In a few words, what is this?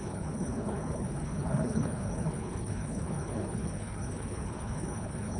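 jet airliner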